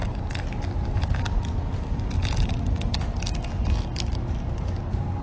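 Plastic snack-bar wrapper crinkling and tearing in the hands as it is opened and peeled back, in a series of short sharp crackles, over a steady low rumble.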